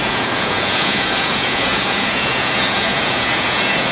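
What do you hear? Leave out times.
Steady rush of water from a FlowRider sheet-wave machine, a thin sheet of pumped water streaming up the ride surface under a bodyboard rider.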